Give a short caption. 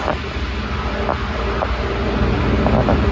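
Two iMac G3 computers booting up: a faint, steady low hum with a few soft, scattered clicks.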